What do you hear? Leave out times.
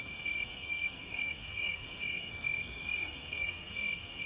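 Chorus of crickets and other chirping insects: a steady, rapidly pulsing trill.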